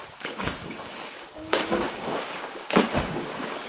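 Children splashing in shallow sea water: four sharp splashes about a second apart, with water sloshing in between.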